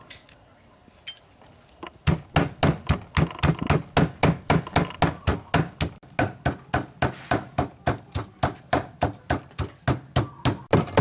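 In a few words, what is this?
cleaver chopping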